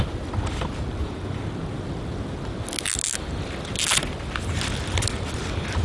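Black vinyl electrical tape wrapped around a tree trunk being gripped and tugged by hand, giving a few short crackling scrapes, with a sharp click shortly after the start and a low steady rumble underneath.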